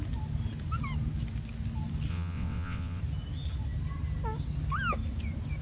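Macaque squeaks and short chirping calls, a few sweeping up and down in pitch, most of them near the end. A low steady rumble runs underneath.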